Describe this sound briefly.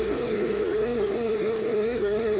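CNC mill roughing a dovetail with a quarter-inch five-flute end mill under flood coolant: a steady cutting tone over the hiss of coolant spray.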